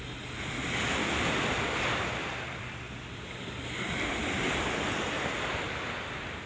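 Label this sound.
waves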